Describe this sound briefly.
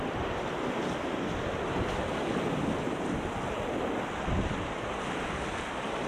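Whitewater rapids rushing steadily around a packraft riding through them.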